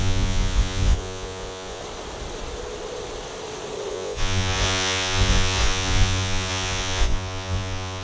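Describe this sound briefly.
Wind blowing, with gusts buffeting the microphone.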